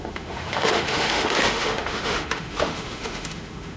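Paper flour bag crinkling and rustling as a hand digs inside it, scooping flour into a measuring cup from a nearly empty bag. The rustling is loudest between about one and two and a half seconds in.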